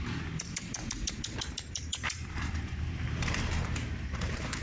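A quick, even run of about a dozen sharp wing claps, roughly eight a second, as pigeons flap out of the loft; it stops after about two seconds.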